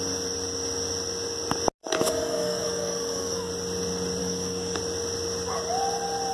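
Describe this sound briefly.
Coyotes howling faintly: several long, slow howls that slide down in pitch, overlapping.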